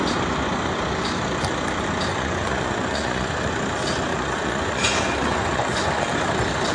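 Steady low rumble of road traffic and idling vehicles, with faint scattered ticks and a brief high squeal about four and a half seconds in.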